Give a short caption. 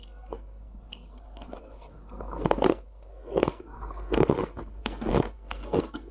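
Crushed clear ice crunched between the teeth.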